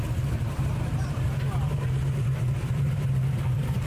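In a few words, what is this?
car engine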